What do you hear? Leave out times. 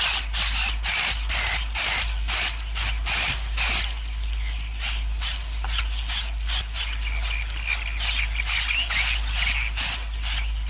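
Swiftlet colony twittering.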